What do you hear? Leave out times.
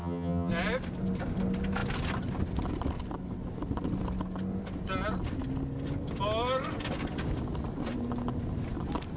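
Ford Fiesta ST's turbocharged 1.6-litre four-cylinder engine pulling along a gravel road, heard from inside the cabin. The engine note climbs and drops back at each gear change over a steady rumble of tyres on gravel. A few short rising whines come through now and then.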